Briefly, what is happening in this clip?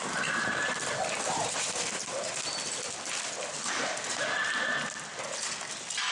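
Roping horse and calf galloping on soft arena dirt.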